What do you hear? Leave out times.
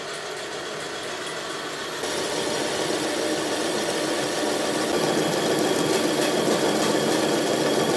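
Machine-shop machinery running steadily, a mechanical hum with cutting noise. It changes abruptly in loudness and pitch several times, at edits between shots.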